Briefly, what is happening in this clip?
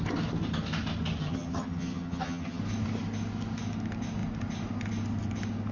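Small clicks, taps and scrapes of Samsung Galaxy S5 parts being handled: tweezers and fingers on the circuit boards and the plastic-and-metal phone frame.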